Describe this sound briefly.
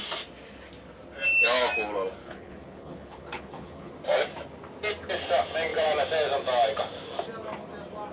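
Cab of a VR Dm7 diesel railcar rolling slowly along the track: irregular clunks and rattles, with indistinct voices talking.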